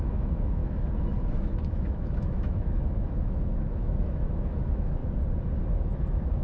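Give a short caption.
Inside the cab of a loaded Scania R500 truck cruising on a motorway: a steady low engine drone mixed with tyre and road noise.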